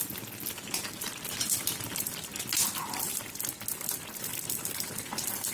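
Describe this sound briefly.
Thick owo soup simmering in a pot, bubbling and popping steadily. A few sharper clicks stand out.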